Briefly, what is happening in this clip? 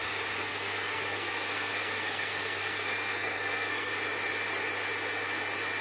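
Handheld hairdryer running steadily, blowing air with a low hum under the rush.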